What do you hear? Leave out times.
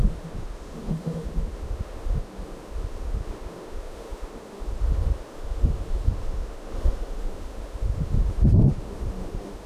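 Steady buzzing of a crowd of honeybees at the hive entrance as foragers fly in and land. Single bees pass loudly close by now and then, and a low, uneven rumble comes and goes beneath the buzz.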